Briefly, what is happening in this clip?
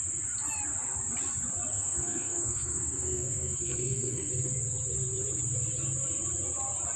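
Steady, high-pitched insect drone of crickets or cicadas, unbroken throughout, with faint low wavering sounds beneath it.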